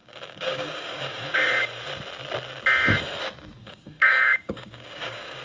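Three short Emergency Alert System end-of-message data bursts, each a harsh two-tone buzz about a third of a second long, sent about a second and a half apart over an FM broadcast through a Midland weather radio's speaker, over a steady hiss. They signal the end of the tornado warning alert.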